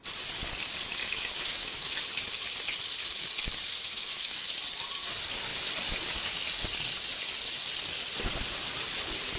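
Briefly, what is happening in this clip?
Ginger-garlic paste dropped into hot oil in a metal kadai.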